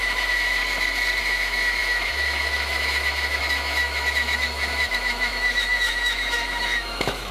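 Milwaukee M18 Fuel 2729 cordless deep cut band saw running at its top speed setting, cutting through a metal tube with a steady high whine. Near the end the cut breaks through, a sharp knock sounds as the cut-off piece drops, and the saw stops.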